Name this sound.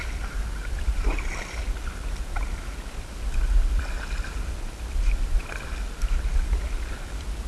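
kayak paddle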